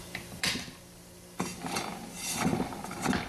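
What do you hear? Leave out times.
Metal tool-handling noise on a riding-mower transaxle: an adjustable wrench clinking and scraping against the transmission, with irregular clanks and knocks as the parts and pulley are worked by hand.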